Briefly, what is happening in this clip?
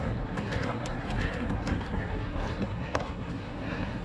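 Wind rushing over the microphone of a mountain bike rider's camera, with the bike and its tyres rattling over rough trail.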